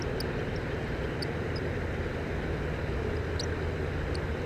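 Steady low mechanical hum, like a distant engine, with a few short, high chirps on top.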